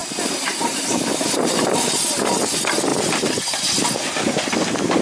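Narrow-gauge steam locomotive Axe moving slowly past, its exhaust chuffing irregularly over a steady hiss of steam.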